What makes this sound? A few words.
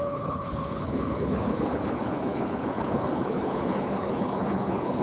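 freight train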